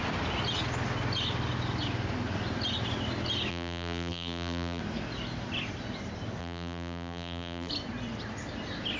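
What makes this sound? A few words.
bird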